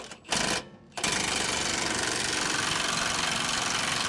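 Cordless impact gun hammering on the lower rear shock bolt, loosening it while a wrench holds the nut. It gives two short bursts, then runs steadily from about a second in.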